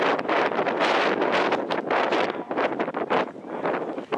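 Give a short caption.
Wind buffeting the camera microphone: a steady, loud rushing with brief irregular dips.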